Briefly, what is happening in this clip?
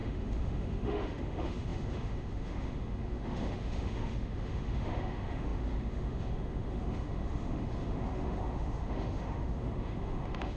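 Passenger train running, heard from inside the car: a steady low rumble of wheels on rails, with scattered clicks over the rail joints.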